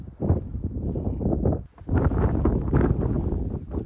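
Wind buffeting the phone's microphone: a loud low rumble that comes in gusts and drops away briefly just before the two-second mark.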